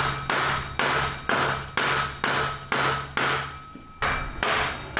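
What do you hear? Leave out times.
Hammer striking a wooden block held against metal exhaust tips, knocking the tips onto the car's exhaust pipes.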